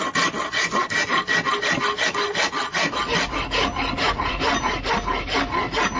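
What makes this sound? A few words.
file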